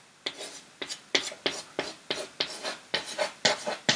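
Chalk writing on a small chalkboard: a faint run of short scratchy strokes, about three a second, starting about half a second in.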